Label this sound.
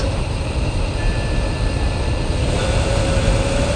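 gas burner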